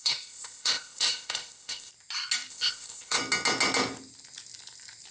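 Metal spoon scraping and clinking against a stainless steel pan while stirring a thick tomato sauce, with a quick run of ringing metal clinks a little past three seconds in. After that only the sauce's faint simmer is left.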